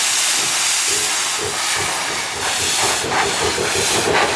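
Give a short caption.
Lima-built Shay geared steam locomotives.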